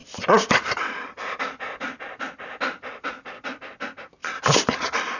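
A dog panting quickly, about six breaths a second, with two louder, sharper breaths, one about half a second in and one near the end.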